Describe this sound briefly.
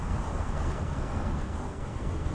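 Steady wind and road noise from riding a Yamaha Sniper 150 motorcycle, with its 150 cc single-cylinder engine running underneath and traffic around.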